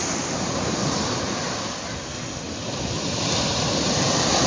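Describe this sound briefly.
Storm surf on the Black Sea breaking and washing over a pebble beach.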